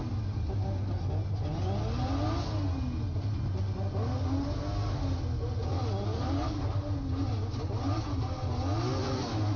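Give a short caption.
Toyota 2JZ straight-six engine of a drift-built GT86 revving up and down again and again.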